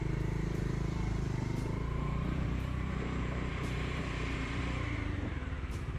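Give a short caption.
Bajaj Dominar 400's single-cylinder engine pulling away from a slow, even thump.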